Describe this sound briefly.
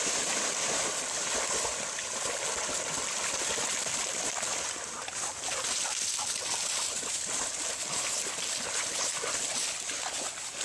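Dogs swimming in a pond.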